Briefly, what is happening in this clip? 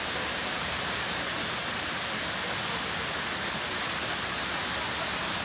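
Steady, even rush of water cascading down the walls of the 9/11 Memorial reflecting pool into the basin.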